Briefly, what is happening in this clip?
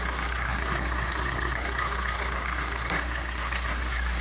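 Mitsubishi Space Star's F9Q 1.9-litre turbodiesel idling steadily.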